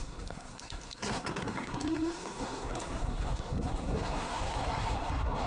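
Fat-tire electric bike climbing a rocky trail. Its tyres and frame rattle and knock over the rocks, with one sharp knock about a second in. After that a thin whine rises and then holds, typical of the hub motor working under load, over a low wind and tyre rumble.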